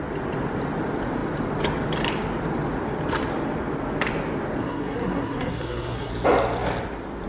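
Single-serve capsule coffee machine: clicks and knocks as the capsule is loaded and the machine is handled, then the pump buzzes for about a second and a half near the end while coffee runs into the mug, over a steady background hiss.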